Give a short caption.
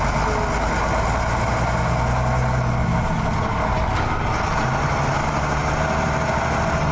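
Heavy truck engine running steadily.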